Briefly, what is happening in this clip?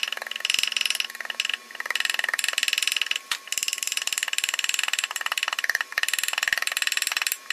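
Rapid light taps of a small ball-peen hammer on gasket paper laid over a metal engine part, cutting the gasket out by beating the paper through against the metal's edges.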